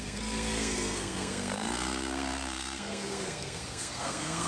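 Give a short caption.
Side-by-side UTV engine revving hard.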